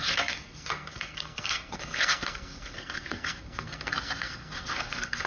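Stiff paperboard card being folded and slotted together by hand: a run of crisp rustles, scrapes and light taps.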